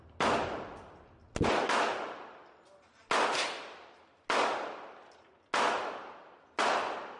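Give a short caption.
Handgun gunfire at an indoor range.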